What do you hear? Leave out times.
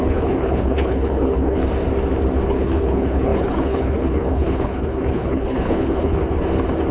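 Kuala Lumpur Monorail train running along its elevated guideway, heard from inside the front cab.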